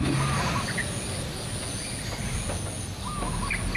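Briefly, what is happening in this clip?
Birds chirping.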